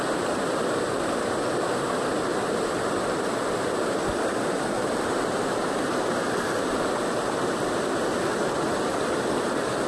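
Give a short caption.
Shallow, rocky river rushing steadily over stony riffles.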